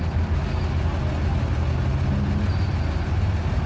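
Bus diesel engine idling with a steady low rumble.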